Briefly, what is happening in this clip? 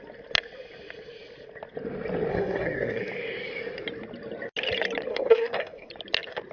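Scuba diver breathing through a regulator underwater.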